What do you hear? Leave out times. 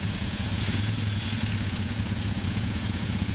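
ATV engines running steadily, one idling.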